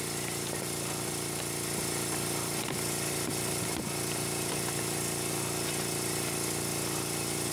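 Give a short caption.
Small electric air compressor running with a steady mechanical hum and hiss, supplying air to a model steam engine. A few sharp clicks and knocks sound over it.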